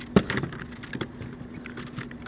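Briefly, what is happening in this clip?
Handling a freshly caught halibut and a plastic fish-measuring board on a sit-on-top kayak: irregular knocks, bumps and light clinks of gear on the hull.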